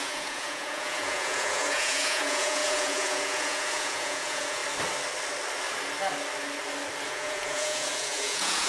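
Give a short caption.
An electric rotary floor scrubber runs with a steady motor hum on a soapy rug, with a couple of brief splashes.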